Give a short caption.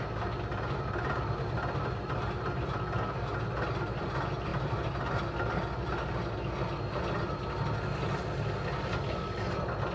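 Benchtop drill press running steadily as it drills holes through thin birch plywood strips held in a jig.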